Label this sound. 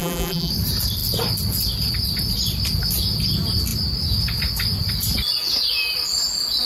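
cricket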